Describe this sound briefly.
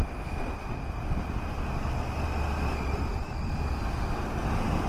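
Triumph Tiger 800's inline-triple engine running at a steady cruise, heavily masked by a constant low rush of wind on the microphone.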